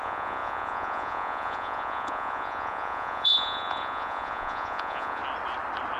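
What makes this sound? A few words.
whistle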